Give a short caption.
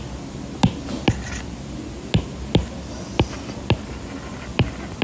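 Stylus tip tapping and clicking on a tablet screen during handwriting.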